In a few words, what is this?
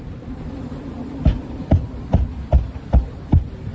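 futon beater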